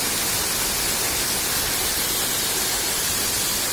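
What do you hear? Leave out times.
Loud, steady rush of a small waterfall crashing onto rocks close to the microphone.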